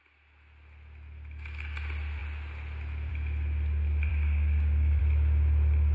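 A deep, steady low drone that fades in from silence and swells louder, with a fainter high hum above it.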